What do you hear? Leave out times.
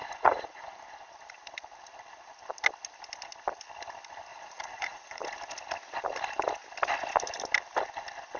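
Scattered light clicks and knocks at an irregular pace.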